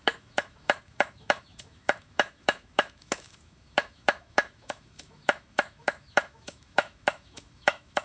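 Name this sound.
knife chopping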